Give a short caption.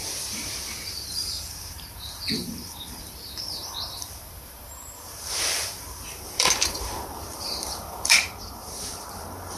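Gloved hands handling and taking apart an old tin coffee grinder with its wooden drawer: scattered small clicks, rustles and knocks of metal and wood.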